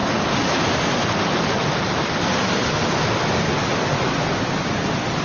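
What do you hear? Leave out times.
Rushing water of a rocky stream running over rapids: a steady rush that fades gradually through the stretch.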